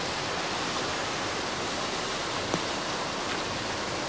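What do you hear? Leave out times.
Steady rushing hiss of outdoor background noise, with a few faint ticks.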